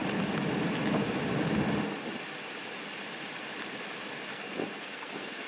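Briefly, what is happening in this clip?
Freezing rain and sleet falling on ice-glazed surfaces, a steady hiss of precipitation.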